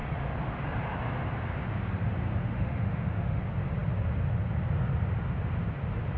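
Airbus A330-200 jet engines at takeoff power as the airliner departs: a steady, rumbling jet roar, heaviest in the low end, growing slightly louder.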